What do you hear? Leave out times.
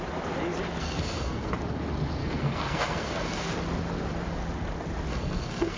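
Boat engine running steadily with a low hum, under wind on the microphone and water rushing along the hull.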